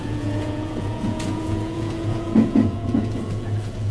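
JR West 321 series electric train accelerating, heard from inside the car. Its Mitsubishi IGBT VVVF inverter and traction motors give a whine that slowly rises in pitch over a steady low running hum, with a few thumps about two-thirds of the way through.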